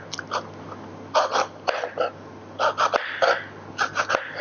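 Kitchen knife slicing a raw bell pepper into thin strips on a plastic cutting board: a run of short, irregular crisp cuts and taps of the blade on the board.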